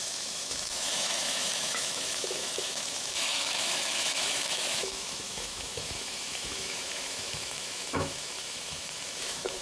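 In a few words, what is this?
frying food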